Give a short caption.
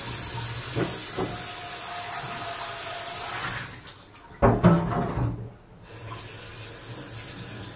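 Kitchen tap running in a steady rush, with dishes and utensils clinking under the water.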